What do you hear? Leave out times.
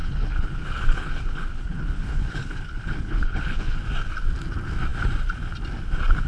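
Wind buffeting a GoPro camera's microphone, a steady low rumble, while skis slide and scrape over wind-packed snow.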